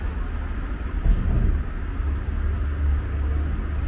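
A steady low rumble, swelling slightly about a second in.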